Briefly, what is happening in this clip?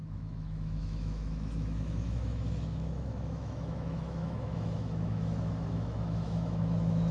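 Mack E7 12.0-litre inline-six turbo diesel of a semi truck running at a steady, even speed.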